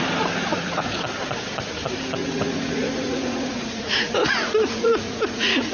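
A pause in a lecture: quiet room tone with a faint steady hum and scattered soft clicks, then a voice in short, broken, rising-and-falling sounds for the last two seconds.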